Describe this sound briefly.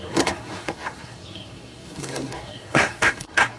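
Hard plastic knocks and clunks from handling a five-gallon plastic bucket and its lid as the bucket is lifted out of a plastic tub: a few separate sharp knocks.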